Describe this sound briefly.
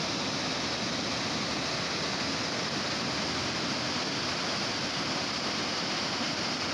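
Small waterfall cascading over rocks in a stream.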